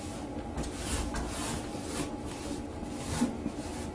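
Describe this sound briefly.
Woven rag rug dragged in short tugs across a tile floor toward the gap under a door, a series of soft scraping rustles.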